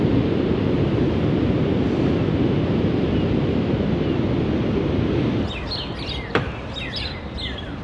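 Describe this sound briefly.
Heavy storm surf breaking against the harbour wall as a steady rush of noise.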